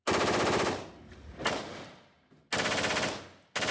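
Three short full-auto bursts from compact personal defense weapons, an H&K MP7 and then an FN P90, each a rapid string of shots that echoes and dies away in an indoor range. The first burst, about half a second in, is the longest; the other two come near the end.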